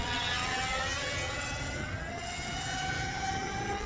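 Electric pusher motor and propeller of an RC FPV foam plane whining in flight, its pitch slowly rising, over a low rumble.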